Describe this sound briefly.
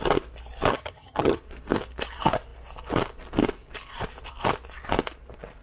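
A person biting and chewing clear hard ice, close to a clip-on microphone.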